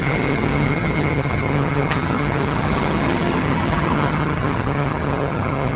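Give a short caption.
Street traffic.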